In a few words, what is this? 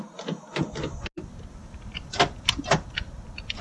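car door handle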